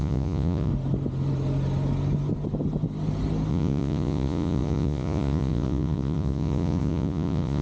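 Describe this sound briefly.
Benelli 502C motorcycle's 500 cc parallel-twin engine running at a steady cruise.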